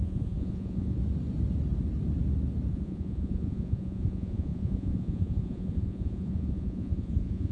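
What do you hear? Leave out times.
Steady low rumble of jet engines and rushing air heard inside a jet airliner's passenger cabin in flight.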